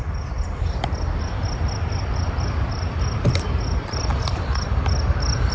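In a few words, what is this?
insect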